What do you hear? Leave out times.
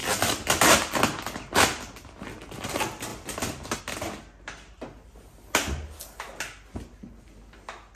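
A vinyl-wrap squeegee scraping and swiping over wrap film as it is pressed onto a car fender, with the film rustling and crackling as it is handled. The swipes come irregularly, with a few louder scrapes.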